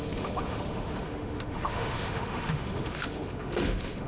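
Steady wind and water noise on a small boat at sea, with a few short sharp clicks and knocks, the loudest near the end.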